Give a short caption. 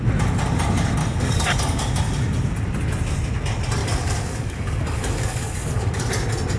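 Freight flatcars rolling past close by: a steady low rumble of steel wheels on rail, with irregular clacks throughout.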